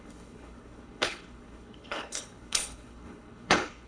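Small cut wooden parts being set down one by one on a wooden workbench: about five short, sharp knocks, the first about a second in, a quick cluster in the middle and a loud one near the end.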